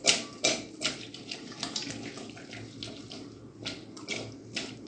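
Raw potato chunks tossed in a stainless steel saucepan to coat them in oil and seasoning: repeated swishing, rattling tumbles of the pieces against the pan, about three a second at first, softer in the middle, then a few more near the end.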